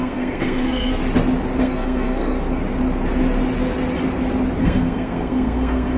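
Inside a moving city bus: the diesel engine and running gear make a steady drone, with a few faint knocks or rattles.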